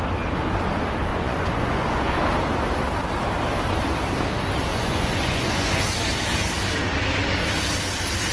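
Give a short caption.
Approaching Amtrak GE P42DC diesel locomotive: a steady rumble of its engine and wheels on the rails, holding an even level throughout.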